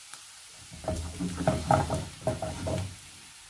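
Green beans sizzling in butter and garlic in a frying pan, with a run of clattering knocks and scrapes in the middle as they are stirred in the pan.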